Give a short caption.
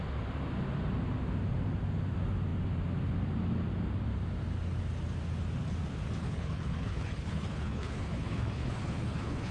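Steady road traffic noise.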